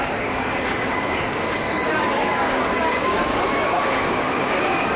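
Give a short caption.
Busy city street ambience: indistinct chatter of passers-by over steady street and traffic noise.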